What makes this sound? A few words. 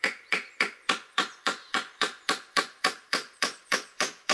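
wood striking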